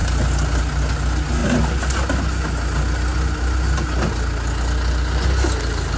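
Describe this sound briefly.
Backhoe's diesel engine running steadily while the bucket digs, with occasional short knocks and clanks of the bucket on concrete and rubble.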